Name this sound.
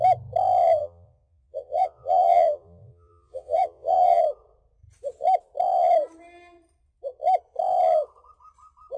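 dove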